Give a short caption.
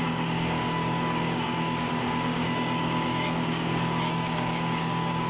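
Speedboat engines running steadily under way, heard from inside the cabin: an even drone with a constant low hum and a thin whine.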